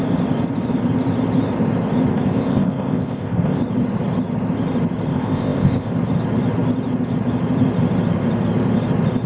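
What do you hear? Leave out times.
Semi truck cruising at highway speed, heard from inside the cab: a steady drone of the diesel engine and tyre roar on the pavement, holding an even level throughout.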